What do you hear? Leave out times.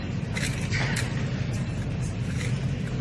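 Steady low hum of hall ambience and recording noise.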